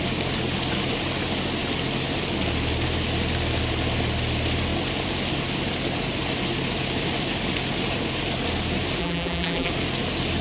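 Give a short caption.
Steady rush of flowing water, with a low hum that comes and goes several times.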